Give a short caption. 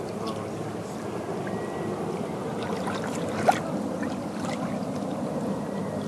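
Water lapping and sloshing softly against a kayak's hull.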